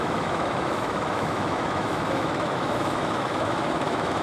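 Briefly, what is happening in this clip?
Engine of a motorised wooden fishing boat running steadily, a constant mechanical drone.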